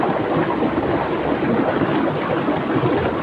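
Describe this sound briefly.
Steady, even rushing noise, like running water, with nothing standing out from it.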